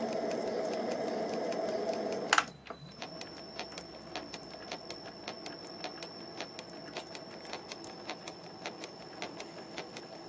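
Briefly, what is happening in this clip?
MN-80 lathe running under a thread-cutting job on a steel tube: a loud, steady machine run with a constant high whine.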